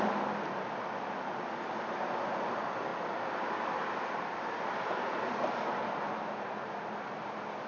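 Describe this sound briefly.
Hand screwdriver working screws out of a plastic tail light housing: scattered small clicks and taps.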